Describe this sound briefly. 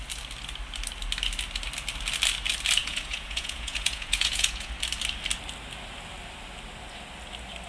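Chicken broth at a rolling boil in a stainless steel pot: steady bubbling with a scatter of small pops and crackles, over a low steady hum.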